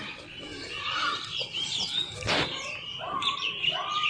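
Small birds chirping and twittering in the background, with one brief, loud crackling noise about two and a half seconds in.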